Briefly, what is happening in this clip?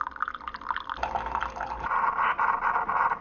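Keurig single-serve coffee maker: a few clicks as the lid is shut.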